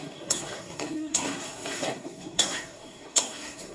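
Metal spatula scraping and knocking against a metal kadai as chicken, potatoes and peas are stirred and fried down together in spice paste, with about seven strokes at one every half to three-quarters of a second.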